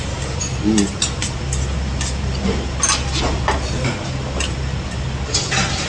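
Metal spoon and chopsticks clicking a few times against a stainless steel soup bowl while yukgaejang is slurped and chewed, over a steady low hum.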